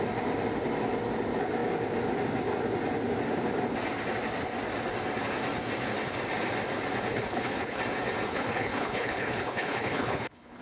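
Steady, loud noise of factory machinery running, which cuts off abruptly near the end, leaving a quieter hum.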